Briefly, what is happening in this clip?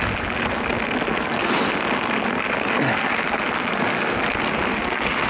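Tyres of a Specialized Turbo Levo e-mountain bike rolling and crunching over a gravel 4WD track on a climb: a steady rough crackle full of small clicks and rattles.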